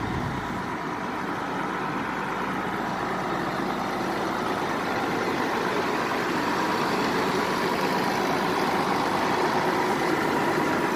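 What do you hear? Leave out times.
Rescue truck's engine running steadily, growing gradually louder.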